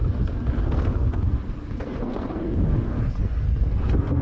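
Wind rushing over the action-camera microphone during a fast mountain-bike descent, with the tyres rolling over the dirt trail and small rattles and clicks from the bike.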